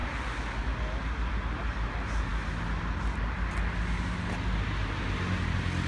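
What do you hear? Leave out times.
Steam locomotive approaching along the track, a low rumble that grows steadily louder.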